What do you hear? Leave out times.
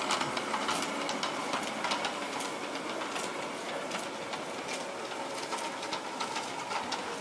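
G gauge model train running on brass track.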